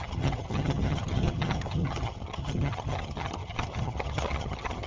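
Running footsteps crunching through thick dry leaf litter, close to the microphone, about two strides a second, with the rustle and crackle of the leaves between the steps.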